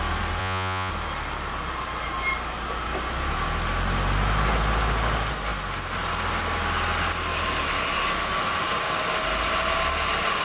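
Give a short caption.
Sawmill band saw running and cutting through a log of tough, hard timber.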